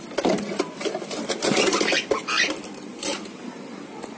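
Javan myna working dry nesting grass into a wooden nest box: a run of short scratchy rustles and clicks.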